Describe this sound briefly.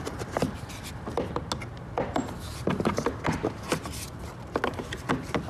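Scattered sharp plastic clicks and knocks as a flathead screwdriver pries at and pops loose the clips of a fog light cover on a 2010 Toyota Camry plastic front bumper cover.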